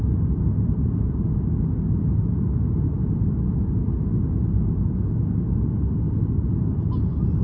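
Steady low roar of a Boeing 737 MAX 8 in flight, heard inside the passenger cabin: CFM LEAP-1B engine noise and airflow over the fuselage.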